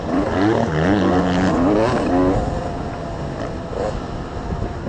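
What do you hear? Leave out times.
Honda motocross bike's engine revving up and down over and over as it accelerates and shifts gear through the corners and straights of a dirt track.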